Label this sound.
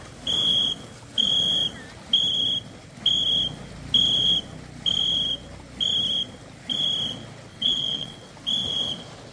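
whistle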